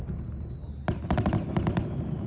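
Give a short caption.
Aerial fireworks shells bursting over a low rumble.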